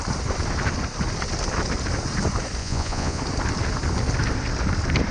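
Wind buffeting the microphone of a camera on a mountain bike descending a dirt trail, over a heavy rumble of tyres on dirt and many small rattles and clicks from the bike.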